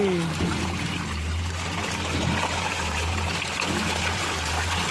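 Steady splashing and churning of water as a dense crowd of fish thrash at the surface.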